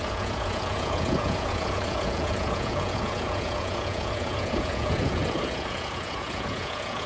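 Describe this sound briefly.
Engine of a 1967 Scania Vabis LS 76 hot-rod truck idling steadily.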